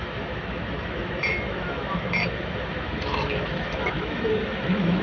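Liquid being poured into a glass, with a few light clinks of glass, the sharpest near the end.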